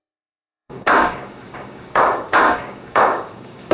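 A slow clap after about a second of dead silence: single hand claps, at first about a second apart, then coming faster, each trailing off in a short echo.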